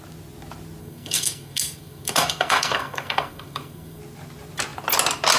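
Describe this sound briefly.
Small RC nitro engine being cranked by its pull-starter.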